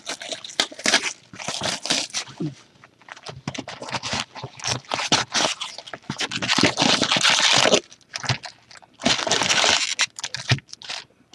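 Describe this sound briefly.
Plastic shrink-wrap and foil trading-card pack wrappers crinkling and tearing as a box is opened and its packs are pulled out and torn open, in irregular bursts with a few sharp crackles.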